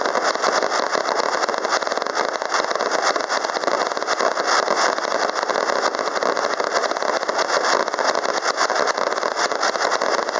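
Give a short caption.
A row of Rubro Strong Salute 36-shot titanium salute cakes firing together: a dense, unbroken barrage of loud bangs and crackling that merges into one continuous rumble.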